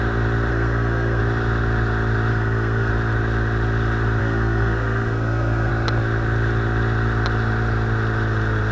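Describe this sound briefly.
Outboard motor running steadily, pushing the boat upriver.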